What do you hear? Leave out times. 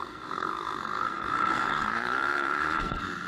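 Motocross bike engine revving hard and easing off over and over, heard up close from on the bike, with a few sharp thumps along the way.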